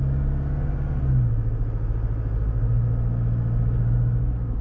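Turbo-diesel engine of a Mazda BT-50 ute heard from inside the cab, pulling steadily as the automatic accelerates in Drive. Its low steady note steps down slightly about one and a half seconds in and falls away near the end.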